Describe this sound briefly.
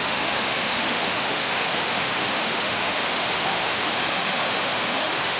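Kivach waterfall: water pouring over the rock ledge and rushing through the gorge, a loud, steady, unbroken roar.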